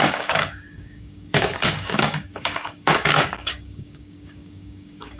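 Hard plastic dollhouse panels and roof pieces clattering and scraping against each other as they are picked up and moved, in three short bursts over the first few seconds, then a few faint clicks.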